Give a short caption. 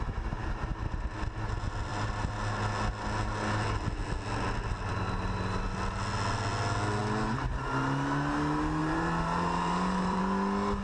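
Yamaha FZ8 Fazer's 779 cc inline-four engine under way, heard on board over a steady rush of wind.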